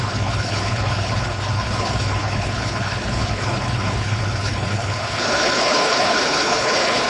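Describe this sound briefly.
Kärcher hot-water pressure washer running at low pressure to heat water, its pump motor humming steadily under the hiss of water jetting from the spray gun into a plastic barrel.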